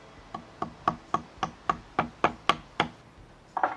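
A hammer driving a nail through a salmon fillet into a maple wood plank: about ten quick strikes, roughly four a second, each with a short ring, getting harder toward the end.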